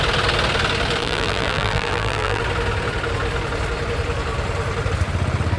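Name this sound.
tractor engine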